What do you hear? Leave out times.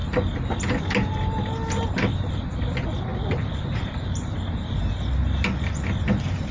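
Backyard chicken-run ambience: a steady low rumble like distant traffic, with scattered sharp taps and clicks and a few faint short calls from the hens.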